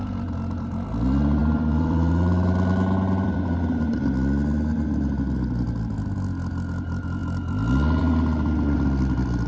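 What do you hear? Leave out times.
Twin-turbo 2014 Dodge Viper's V10 engine running loud and low at idle and light throttle, blipped several times.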